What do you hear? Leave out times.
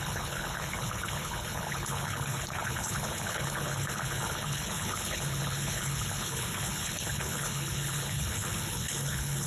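Oil sizzling and bubbling steadily as a luchi deep-fries in a kadai. A few sharp clicks and knocks break in.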